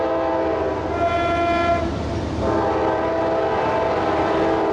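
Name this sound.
train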